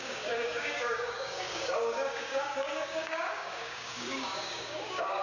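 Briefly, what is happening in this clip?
Electric 1/10-scale 2WD RC buggies racing on an indoor dirt track, their motor whine and tyre hiss running steadily under indistinct talk.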